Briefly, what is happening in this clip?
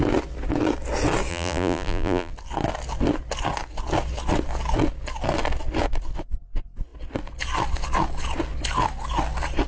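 Close-up crunching and chewing of frosty slabs of ice: a steady run of crisp bites and crunches.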